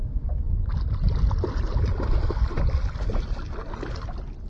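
Water splashing and sloshing beside the boat, from about a second in until near the end, as a hooked catfish thrashes at the surface while being reeled in. A low rumble runs underneath.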